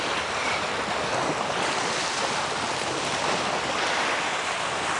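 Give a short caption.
Small surf washing onto a sandy beach, a steady rush of breaking waves, with wind buffeting the microphone.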